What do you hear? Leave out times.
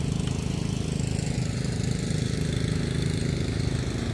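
Petrol lawn mower engine running steadily, a continuous low drone with a few faint clicks over it.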